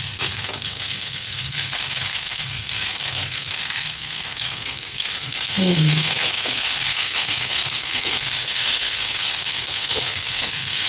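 Rice vermicelli stir-frying in a wok: a steady sizzle with a spatula scraping and stirring through the noodles. The sizzle gets louder about halfway through.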